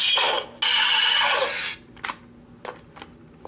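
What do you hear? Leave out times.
Hands fitting a metal power coin into a plastic toy Power Morpher: a run of light clicks and taps.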